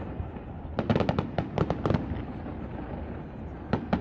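Fireworks display: a rapid run of sharp crackling bangs about a second in, lasting about a second, then a few more bangs near the end, over a steady low rumble.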